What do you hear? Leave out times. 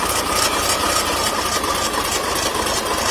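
Iveco Turbostar V8 turbodiesel engine, out of the truck on a workshop test stand, running at idle.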